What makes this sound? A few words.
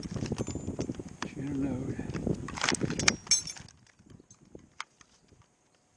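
chainsaw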